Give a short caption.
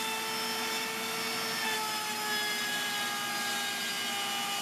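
CNC router spindle cutting slots in walnut, with a shop vacuum drawing through the dust shoe.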